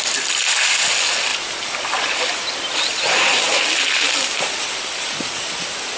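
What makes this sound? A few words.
elephant splashing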